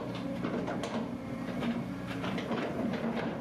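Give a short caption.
Caterpillar long-reach excavator's diesel engine running steadily, with frequent sharp clanks and knocks from the bucket and boom linkage as it digs.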